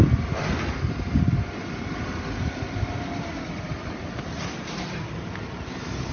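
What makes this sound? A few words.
garbage truck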